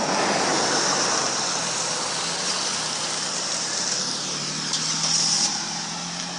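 Ford Windstar minivan pulling out and driving away: a steady engine and tyre hum that fades slowly as it goes. A single sharp click about five seconds in.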